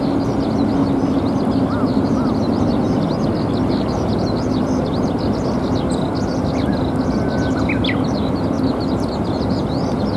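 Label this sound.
outdoor ambience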